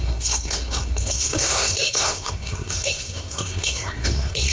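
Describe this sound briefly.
Metal fork clinking and scraping against a ceramic bowl as fried instant noodles are forked up, amid close-miked chewing.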